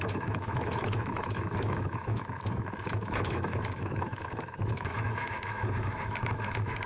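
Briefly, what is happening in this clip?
Wind rumble and rattling on a mountain bike's action camera jolting along a rocky dirt trail.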